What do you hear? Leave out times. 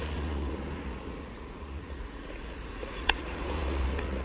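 Road traffic passing close by.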